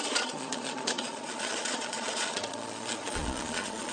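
Charcoal tumbling out of a metal chimney starter onto a bed of coals in a kettle grill: a continuous, irregular clatter of small knocks and scrapes.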